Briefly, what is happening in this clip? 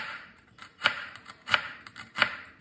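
Chef's knife chopping on a plastic cutting board, mincing julienned carrot and later cutting an onion.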